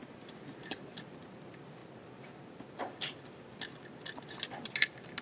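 Computer keyboard typing: faint key clicks in short irregular runs, busiest in the second half.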